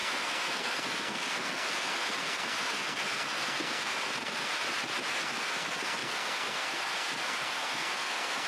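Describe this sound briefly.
Heavy rain pouring steadily.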